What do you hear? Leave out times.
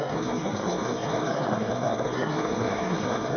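Many vintage Vespa scooters' small two-stroke engines running together in a crowd of scooters.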